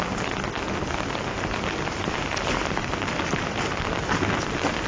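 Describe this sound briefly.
Steady rain falling on wet city pavement and street, a continuous patter with many small drop ticks.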